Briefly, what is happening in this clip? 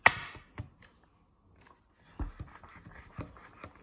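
Small clicks and handling of a plastic straw being pushed into a sealed plastic bubble tea cup.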